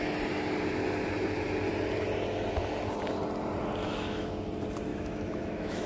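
A steady mechanical drone, an engine-like hum with several held low tones, unchanging throughout.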